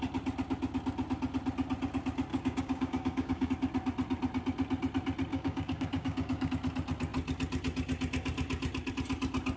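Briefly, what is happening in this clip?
Single-cylinder diesel engine of a walk-behind power tiller running steadily at a constant speed, a loud, rapid, even chugging.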